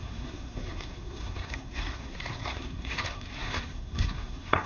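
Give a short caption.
Wooden spoon stirring a batter of grated vegetables, flour and eggs in a glass bowl.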